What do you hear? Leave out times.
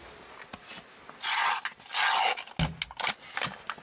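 Paper packaging crinkling and rustling as a sheet of dough is peeled out of its paper wrapper onto a cast iron pan.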